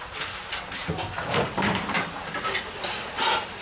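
Irregular knocks, clatter and paper rustling from fish and chips being served up and wrapped in paper.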